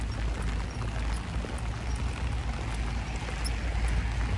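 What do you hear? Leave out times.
Steady rain falling, with many small drops ticking throughout and a low steady rumble underneath.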